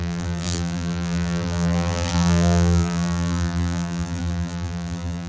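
Steady low hum of a passing motor vehicle's engine, growing louder about two seconds in and then fading.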